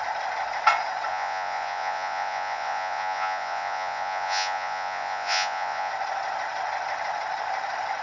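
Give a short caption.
Sound-equipped model of a PKP SU46 diesel locomotive playing its diesel engine idling sound through the model's small speaker, a steady hum.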